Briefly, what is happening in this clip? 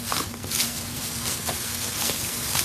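Plastic trash bags rustling and crinkling as a gloved hand digs through them, with boxes and items shifting.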